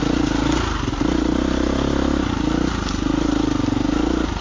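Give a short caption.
KTM 350 EXC-F dirt bike's single-cylinder four-stroke engine running under throttle on a trail ride, its revs rising and falling as the rider works through the single-track.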